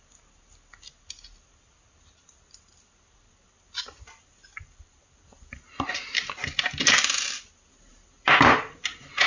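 Small steel lock parts of a pump cylinder core clicking faintly as the sliders are pushed in. A little past halfway comes a burst of metallic clinking and clattering, then a single sharp knock about a second later.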